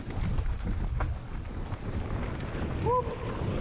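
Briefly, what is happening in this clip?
Wind rushing over the camera microphone on a fast enduro mountain-bike descent, with a steady low rumble and frequent sharp knocks and rattles from the bike on a rough, rocky trail.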